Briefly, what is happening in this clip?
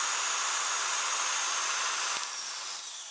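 Homemade turbojet built from a turbocharger being spun up by a leaf blower hosed into its intake: loud rushing air with a high turbine whine climbing in pitch.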